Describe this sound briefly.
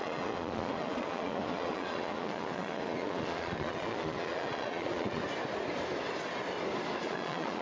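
Freight cars of a mixed CSX train rolling past close by. Their steel wheels make a loud, steady rumble on the rail, with clickety-clack as the trucks pass over rail joints.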